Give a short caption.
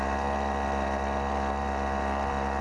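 Hidea 3 hp single-cylinder outboard motor running steadily under way at a constant speed, its engine note holding one even pitch throughout.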